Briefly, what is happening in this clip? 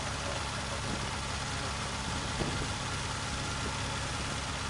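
Fiat petrol engine idling steadily and evenly, warm and with the choke closed, running as an engine should. A few faint short clicks sound over it as a screwdriver works the air-cleaner lid.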